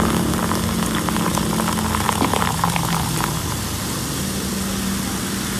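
A drink poured from a can into a Snow Peak titanium mug: a steady stream of liquid splashing into the metal cup.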